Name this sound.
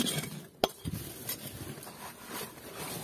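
taps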